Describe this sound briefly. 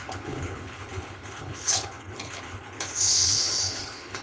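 Aluminium pressure cooker being opened: a few metal clicks.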